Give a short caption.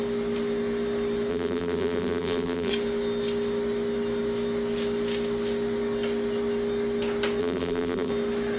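Kitchen scissors snipping raw fish fillets over a cast-iron skillet, heard as scattered faint clicks over a steady low two-tone hum.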